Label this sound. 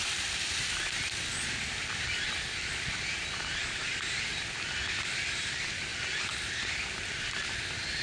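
cicadas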